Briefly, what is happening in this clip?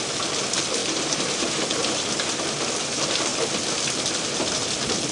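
Heavy rain falling steadily, an even hiss with no change in strength.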